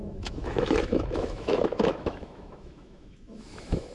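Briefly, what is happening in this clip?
Clear plastic lure box being opened and hard-bodied fishing lures handled inside it: a string of irregular plastic clicks, knocks and rattles.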